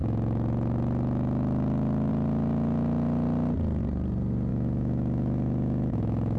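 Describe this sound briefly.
Triumph Scrambler 1200 XC's 1200 cc parallel-twin engine and exhaust on the move, loud, its pitch climbing as it accelerates and dropping back at each upshift, several times over.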